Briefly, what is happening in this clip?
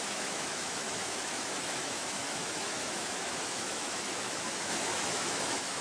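Whitewater rapids on the River Tryweryn rushing loudly and steadily, briefly louder a few times.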